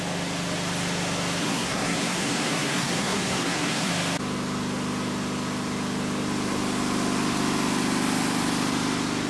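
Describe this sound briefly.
Heavy engine running steadily at idle, a low even hum under a broad hiss.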